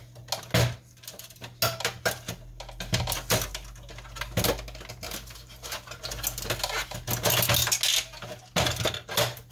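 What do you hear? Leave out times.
Irregular clicks, taps and knocks of an Epson WF-2650 inkjet printer's plastic and metal parts being handled and pried apart during disassembly.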